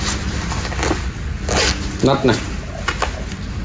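Zipper on a nylon rain jacket being pulled in a few short strokes, with the fabric rustling as it is handled.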